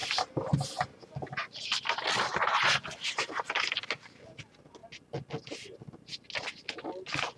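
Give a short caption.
A sheet of origami paper rustling and crinkling as it is folded by hand and the folds are pressed flat, in irregular spells of crackling and sliding rustle with short pauses between them.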